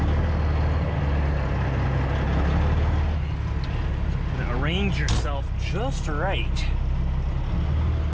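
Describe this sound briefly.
Semi truck's diesel engine running steadily at low speed, heard from inside the cab while the rig is manoeuvred slowly.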